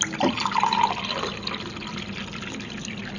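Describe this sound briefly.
Water dripping into a glass.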